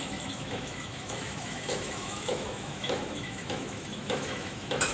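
Thin chilli-powder paste poured from a small steel bowl into a pot of frying masala, trickling and dripping in small plops, with a short tap near the end.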